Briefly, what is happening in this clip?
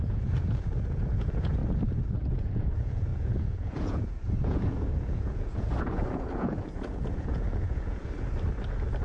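Wind buffeting the microphone of a mountain bike descending a rocky dirt trail, with tyres crunching over gravel and the bike knocking and rattling over bumps.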